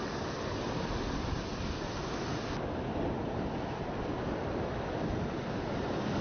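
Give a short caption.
Sea waves breaking and washing on the shore in a steady rush, with wind buffeting the microphone.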